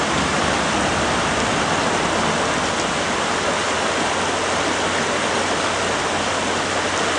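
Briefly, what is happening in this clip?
Shallow river rapids rushing and splashing over boulders in a steady, unbroken rush of water.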